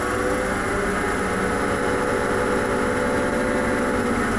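Record Power wood lathe running freely with a wooden blank spinning on it and no tool cutting: a steady motor hum and whine, growing slightly louder over the first couple of seconds.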